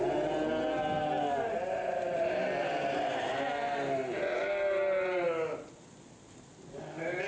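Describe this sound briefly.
A flock of sheep bleating over and over, many short calls overlapping, with a few brief lulls.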